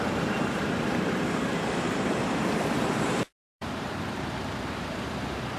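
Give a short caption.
Steady road traffic noise of passing cars.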